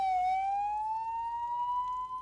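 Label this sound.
siren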